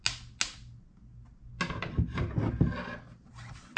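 Sharp clicks and rattling from the Goal Zero Nomad 10 solar panel's adjustable metal wire kickstand as it is rotated and snapped into position. The panel is handled at the same time. Two quick clicks come within the first second, a stretch of clattering follows, and another click comes near the end.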